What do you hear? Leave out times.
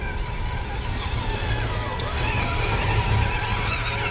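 Electric motor and gear whine of a radio-controlled scale crawler truck driving toward the camera, its pitch wavering up and down with the throttle and getting louder as it nears.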